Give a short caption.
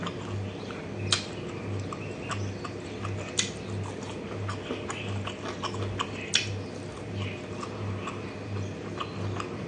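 A person eating rice and shell-on prawns by hand, miked close: soft chewing with sharp mouth clicks and small crunches now and then.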